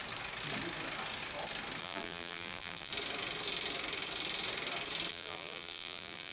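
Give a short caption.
Bicycle drivetrain turning in a stand: the chain runs over the rear derailleur pulleys with a few sharp clicks, uploader thinks that is probably normal chain and pulley noise.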